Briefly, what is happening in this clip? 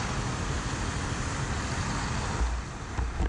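Yamaha NMAX 155's single-cylinder scooter engine running under way in city traffic.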